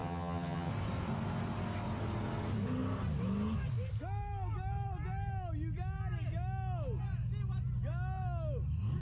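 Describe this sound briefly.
V8 engine of a Jeep Wrangler run at high revs with its tyres spinning and flinging mud in deep mud.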